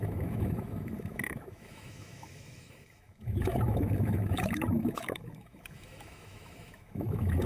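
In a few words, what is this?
underwater water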